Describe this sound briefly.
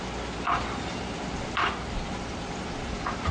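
Knife chopping a tomato on a wooden cutting board: about five sharp taps at uneven intervals.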